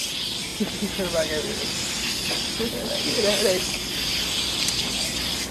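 Axe aerosol body spray being sprayed in one long continuous hiss, cutting off suddenly just before six seconds.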